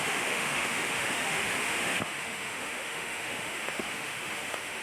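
Steady rush of water from a waterfall pouring over rocks into a rocky stream. It drops a little in loudness suddenly about two seconds in.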